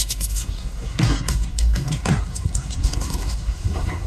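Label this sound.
kitten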